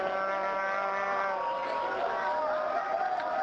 Montreal: Parc Maisonneuve - Parc Maisonneuve
equipment used: Panasonic RR-US395
Chants et Cris de la foule apres le spectacle de la Fête-Nationale du Québec au Parc Maisonneuve